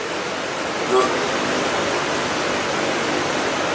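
Steady, even hiss of background noise in a pause in speech, with one brief vocal sound about a second in.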